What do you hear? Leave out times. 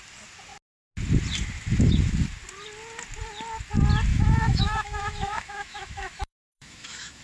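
Several hens clucking and giving short, drawn-out calls on and off.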